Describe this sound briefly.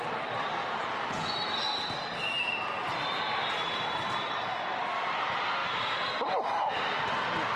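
Indoor volleyball hall din: many overlapping voices from players and spectators, volleyballs being hit and bouncing on the hard court, and short high squeaks of shoes on the floor scattered throughout.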